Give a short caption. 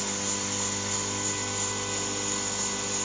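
Steady machine drone with several constant whining tones, from the hoisting machinery lifting the tower cross on its steel cables; it holds level and pitch throughout.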